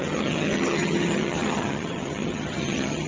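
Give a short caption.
Suzuki DA63T mini-truck on the move, heard from inside the cab: a steady engine hum under road and wind noise.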